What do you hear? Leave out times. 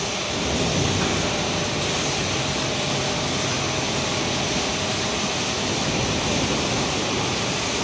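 Single-screw, double-head blown-film extrusion line running: a steady, even mechanical noise from its motors, blowers and film winders, with a faint steady whine in it.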